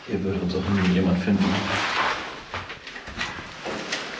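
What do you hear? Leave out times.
Indistinct low voices mixed with scuffs and scrapes of a person climbing and crawling over rough concrete.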